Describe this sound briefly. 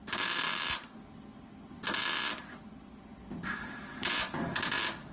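Wire-feed (MIG) welder tack-welding a steel roll pan to a pickup's rear sheet metal.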